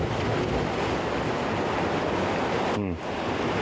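Ocean surf washing over a rocky shore, a steady rushing noise. About three seconds in comes a brief, falling voiced sound from a man.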